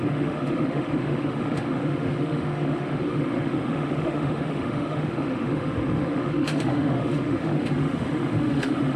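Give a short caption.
Steady hiss and rumble of a stove burner under a wok of simmering soup.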